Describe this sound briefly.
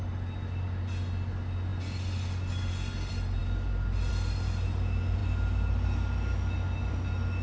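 Diesel passenger locomotive running as its train pulls away and fades.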